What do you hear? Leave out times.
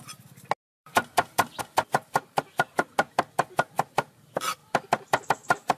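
Cleaver chopping garlic on a round wooden chopping board.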